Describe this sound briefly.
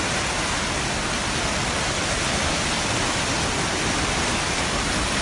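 Swollen, muddy river in flood rushing past in a steady, unbroken rush of water.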